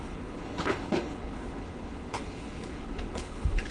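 Trading cards being handled and shuffled through: two short sharp clicks about a second in, then a few fainter ticks.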